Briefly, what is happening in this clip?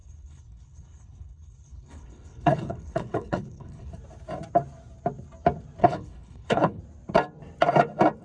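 Irregular metallic clicks, knocks and scraping of tools and jumper-cable clamps being worked onto a semi truck's starter terminals.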